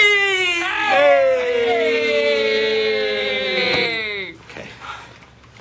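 Several men shouting a long, drawn-out "heyyy" together, the pitch sliding slowly down, breaking off about four seconds in; fainter, broken vocal sounds follow.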